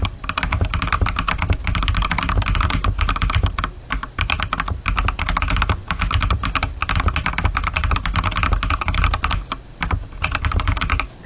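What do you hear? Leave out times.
Fast touch-typing, about 103 words per minute, on a mechanical keyboard with pre-lubed LeoBog V4 linear switches and flat 3D-printed keycaps.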